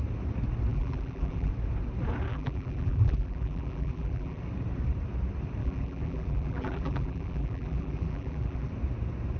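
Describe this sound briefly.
Steady low rumble of a car driving on a wet road, heard from inside the cabin.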